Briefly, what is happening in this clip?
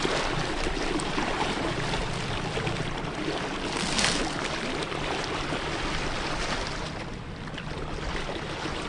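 Water rushing and trickling along the hull of a small tender under way, driven by a quiet electric outboard.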